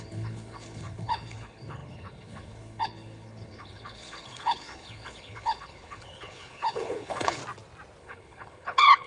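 Waterfowl calling on a river: short honking calls, one every second or two, with a louder call near the end. A brief rustle comes a little past the middle.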